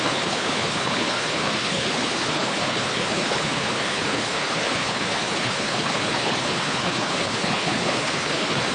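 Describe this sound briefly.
Shallow, clear forest stream running over stones: a steady, even rush of flowing water.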